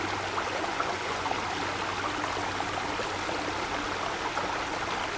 C. Segunda, Real Sitio de San Ildefonso, Segovia, España - Cascada del Arroyo de la Chorranca
Sonidos del Arroyo de la Chorranca en Valsaín. El arroyo pasa por una zona rocosa en donde con el paso del tiempo, el agua ha ido esculpiendo las rocas formando unas pequeñas pocitas y cascadas a su bajada, se llega adentrándose un poco fuera de la senda entre los pinares de Valsaín. Se sitúa muy cerca de una ruta llamada Sendero de los Reales Sitios creada en el siglo XVIII por el rey Carlos III. Esta ruta llega hasta el Palacio de la Granja de San Idelfonso. Toda la zona es muy natural y preciosa. Al caer el sol... grababa lo que escuchaban mis oídos...
Castilla y León, España, 18 August 2021